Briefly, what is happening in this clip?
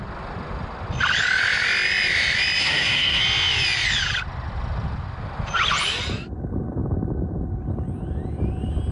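High-pitched electric motor whine from RC drag cars.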